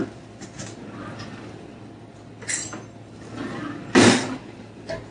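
Kitchen handling sounds: light knocks and clinks of dishes and cutlery, with one sudden louder clatter about three and a half seconds in.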